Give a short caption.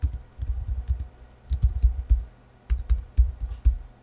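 Typing on a computer keyboard in short bursts of keystrokes, with brief pauses between them.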